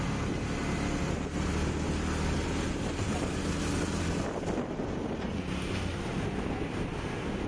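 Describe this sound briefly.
Motorcycle taxi-cab's engine running steadily while it drives along, heard from inside the cab, with wind buffeting the microphone.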